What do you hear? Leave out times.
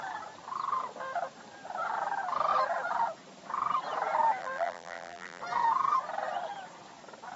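A large flock of sandhill cranes calling: many rolling, warbling calls overlapping, swelling and fading in waves.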